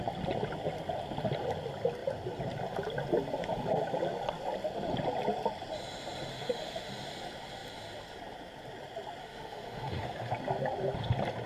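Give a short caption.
Scuba diver breathing through a regulator, heard underwater through the camera's waterproof housing: exhaled bubbles gurgling and crackling.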